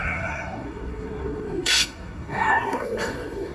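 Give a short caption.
Cats in a face-off yowling.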